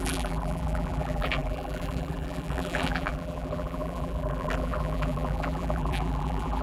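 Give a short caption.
JCB backhoe loader's diesel engine running steadily under load while the rear backhoe digs earth and swings to tip it into a tractor trolley.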